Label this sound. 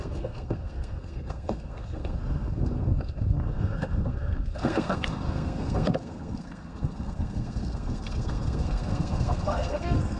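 outboard motor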